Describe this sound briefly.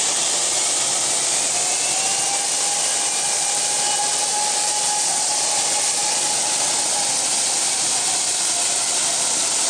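Boeing 757's twin turbofan engines running with a steady high whine over a rushing hiss.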